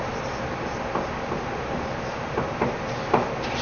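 Dry-erase marker writing on a whiteboard: a run of short, separate pen strokes as a term of an equation is written out.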